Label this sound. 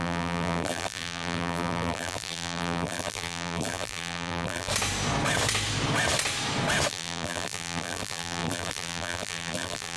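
airsoft rifle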